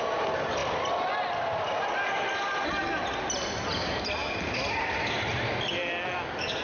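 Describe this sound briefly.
A basketball being dribbled on a hardwood court, with sneakers squeaking as players cut, and indistinct voices of players and spectators ringing in a large arena.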